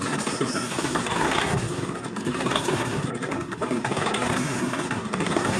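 A 1999 New Holland TC29 compact tractor's three-cylinder diesel engine running steadily just after a glow-plug cold start.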